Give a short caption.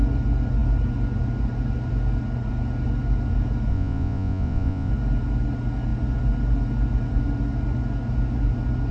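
Single-stack intermodal freight train's container cars rolling past: a steady low rumble of wheels on rail, with a faint steady high whine over it.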